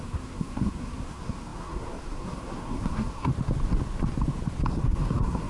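Irregular knocks and thumps of travel over a rough dirt trail, shaken through a moving action camera, coming thicker and louder in the second half.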